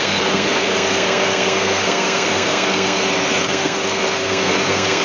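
Steady whirring noise of running industrial machinery, with a low motor hum that comes in a little under half a second in and holds steady.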